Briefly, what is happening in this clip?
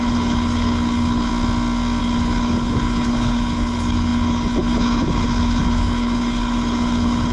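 Air-conditioning condenser unit running with a steady hum made of several fixed tones. Its compressor is energized but has failed and is not pumping: discharge and suction sit almost equal.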